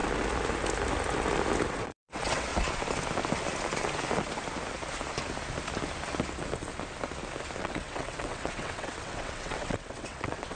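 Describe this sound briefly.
Heavy downpour of tropical rain, a steady hiss of rain falling on wet ground and surfaces with scattered individual drops.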